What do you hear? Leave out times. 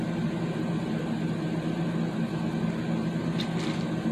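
A steady low mechanical hum with several even tones, like a running appliance or fan.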